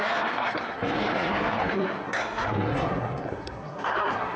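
Heavy weapons fire and explosions from street fighting: sudden blasts about a second in, near the middle and near the end, each trailing off in a long rumbling echo, with a few sharp cracks between.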